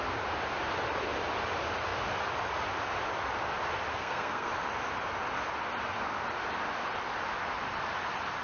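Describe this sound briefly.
Jet airliner engines on the runway, from a Southwest Boeing 737 touching down and a Delta jet on its takeoff roll.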